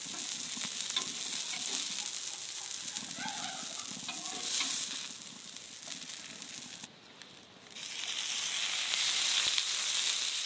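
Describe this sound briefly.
Sizzling on a hot flat griddle pan: chicken patties frying.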